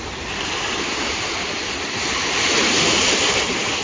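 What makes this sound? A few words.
ocean waves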